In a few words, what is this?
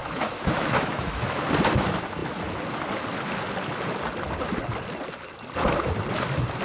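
water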